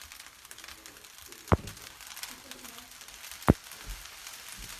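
Shrimp fried rice frying in a pan, a faint steady sizzle, with two sharp knocks about two seconds apart.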